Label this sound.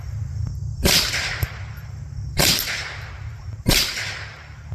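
rifle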